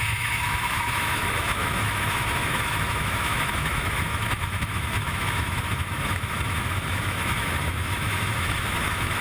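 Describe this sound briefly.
Freefall wind rushing over a camera microphone: a loud, steady rush that starts suddenly as the skydivers leave the aircraft and holds unchanged.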